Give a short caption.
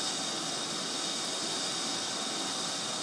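Medical helicopter's turbine engines running with the main rotor turning on the helipad before liftoff: a steady turbine whine over rushing rotor noise.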